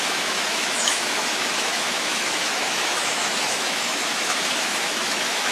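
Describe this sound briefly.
Steady rain falling on leafy tree foliage, with scattered drips. A few short, faint, high bird chirps come through over it.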